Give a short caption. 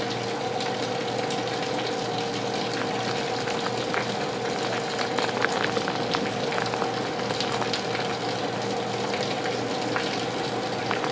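Heavy rain falling steadily, with scattered drips and patters from leaky gutters over a faint steady hum.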